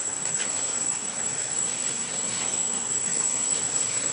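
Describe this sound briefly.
Steady outdoor background hiss with a constant high-pitched whine, and a few faint soft clicks.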